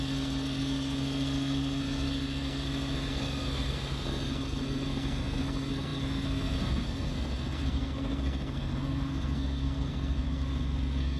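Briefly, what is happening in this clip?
Helicopter engine and rotor running loud and steady through take-off and climb, heard from a camera mounted outside the aircraft. Under the drone is a pulsing low rotor beat.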